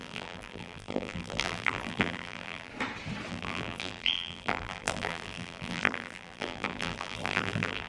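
Bernedoodle puppy's paws and claws clicking and scrabbling on a laminate floor as it plays, with irregular knocks of a toy hitting the floor. There is a brief high squeak just after four seconds in.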